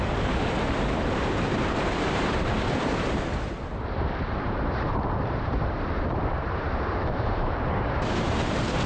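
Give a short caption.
Whitewater rapids rushing and splashing close around a kayak running through them, with paddle strokes splashing in the water.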